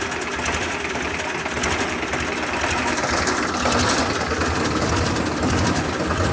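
Escorts Powertrac 434 tractor's three-cylinder diesel engine running steadily, growing louder about one and a half seconds in.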